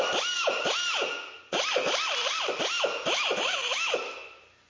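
Pneumatic air nibbler cutting aluminum diamond plate. Its air-motor whine rises and falls two or three times a second as it bites into the sheet, over a high hiss. It runs in two bursts with a short break a little under two seconds in, then winds down about four seconds in.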